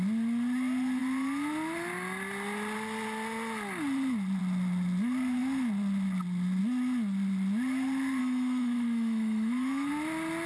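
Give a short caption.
The HSP Warhead 1/10 nitro buggy's VX-18 .18 two-stroke glow engine, running on 10% nitro fuel and heard from on board. It runs loud and steady and revs up and down with the throttle.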